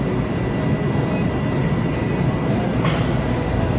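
Steady low rumble of shop background noise with a faint steady high whine, and one sharp click about three seconds in.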